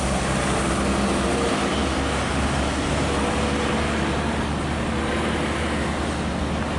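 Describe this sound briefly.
Road traffic: buses, cars and a truck passing with their engines running.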